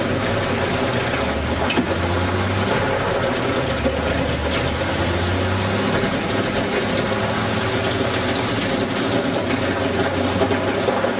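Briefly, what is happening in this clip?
Large crane-fed wood chipper running under load as its spiked feed roller draws a whole tree trunk into the chipper. The engine and chipping noise are loud and continuous, with the engine note dipping and recovering again and again as it bites into the wood.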